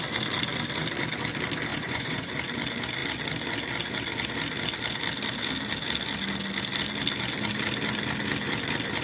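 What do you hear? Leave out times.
Small model Stirling engine running steadily, its crank and linkages making a fast, even ticking clatter.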